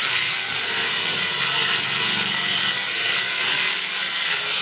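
Pullman corded electric jigsaw running steadily as its blade cuts through a wooden board.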